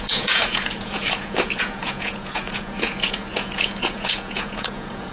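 Close-miked chewing of a batter-fried Korean corn dog: a string of crisp crunches, with several louder ones in the first two seconds and one sharp crunch near the end.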